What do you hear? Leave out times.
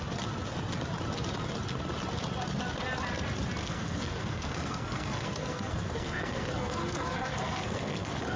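Many quad roller skates rolling on a concrete rink: a steady low rumble of hard wheels with frequent clicks and clatter. Children's voices call out over it.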